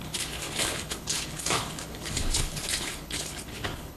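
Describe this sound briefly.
Irregular clicks, light knocks and rustling as small objects are handled and put away during cleanup.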